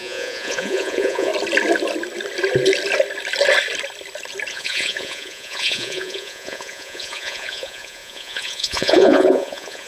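Water swishing and gurgling, recorded underwater through a camera's waterproof housing, with a louder gush about nine seconds in.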